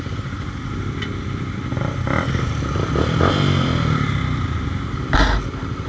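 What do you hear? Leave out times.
Motorcycle engine running.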